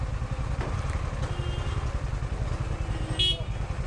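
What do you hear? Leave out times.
KTM 390 Duke's single-cylinder engine running at low revs as the bike creeps along, a steady low chugging.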